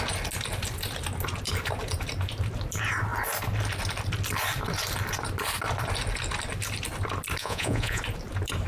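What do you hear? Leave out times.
Close-miked eating sounds: slurping thick noodles and broth and wet chewing and lip smacking.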